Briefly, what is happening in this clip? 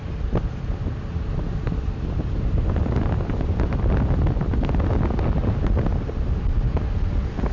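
Wind buffeting the microphone on a moving motorbike, over the rumble of its engine and the surrounding street traffic.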